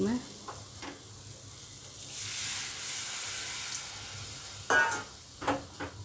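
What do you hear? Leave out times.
Water added to hot fried masala in a frying pan sizzling, with a slotted spatula scraping and clicking against the pan as the gravy is stirred.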